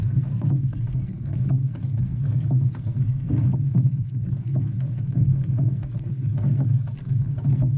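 Outrigger canoe under paddle: water rushing and splashing along the hull as the crew's paddles dig in stroke after stroke, over a steady low rumble.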